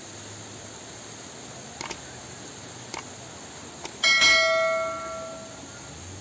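A single bell-like metallic strike, ringing with several clear tones that fade over about a second and a half. A few light clicks come before it, over a steady background hiss.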